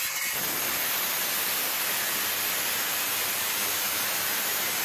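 Angle grinder finishing its spin-up, a rising whine that levels off about half a second in, then cutting into a van's sheet-steel bulkhead panel with a steady, loud, harsh grinding hiss.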